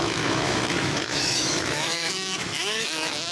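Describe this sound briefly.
Several dirt bike engines revving up and down as they ride the motocross track, the pitch rising and falling with each change of throttle.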